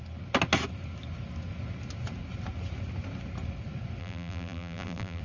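Two sharp clicks close together about half a second in, then a faint steady low hum with scattered light ticks.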